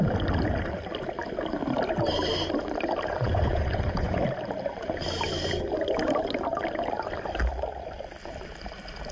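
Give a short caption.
Underwater sound of a diver breathing through a regulator.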